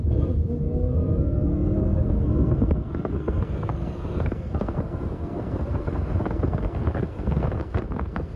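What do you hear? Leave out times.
Stage 2 BMW E90 M3's V8 accelerating hard, heard from inside the cabin.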